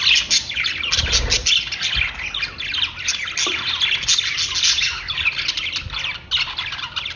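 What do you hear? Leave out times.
A flock of budgerigars chattering and squawking without pause.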